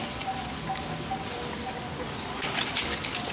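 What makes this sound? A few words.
ambience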